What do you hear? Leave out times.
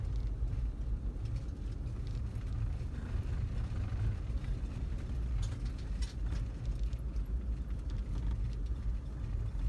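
A vehicle driving over a snow-covered track, heard from inside the cab: a steady low rumble with scattered clicks and knocks.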